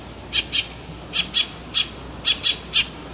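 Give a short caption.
Small birds chirping.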